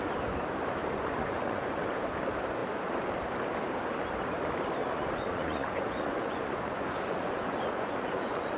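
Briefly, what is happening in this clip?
Steady rush of flowing river water.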